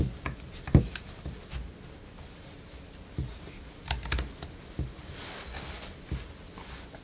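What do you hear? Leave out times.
Scattered light metal clicks and taps from a Porsche 944 front brake caliper's pad pins, spring and wire retaining clip being handled, with a few heavier knocks of the caliper body.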